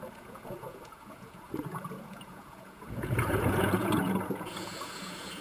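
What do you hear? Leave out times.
A scuba diver's regulator underwater, breathing out.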